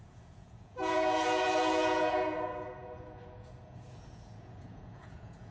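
GC-2 air horn on an EMD GP38-2 diesel locomotive sounding one long blast, a multi-note chord that starts sharply about half a second in, holds for nearly two seconds and dies away, over the steady rumble of the approaching train.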